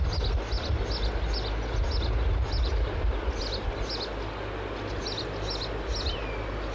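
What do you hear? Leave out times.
Steady rush of a shallow river flowing over riffles, with wind rumbling on the microphone.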